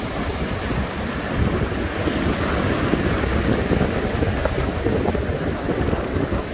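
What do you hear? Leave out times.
Heavy ocean surf breaking and washing up a sandy beach in a steady roar, with wind buffeting the microphone.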